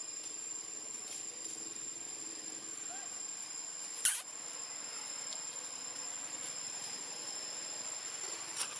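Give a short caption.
Outdoor ambience of insects droning steadily at a high pitch.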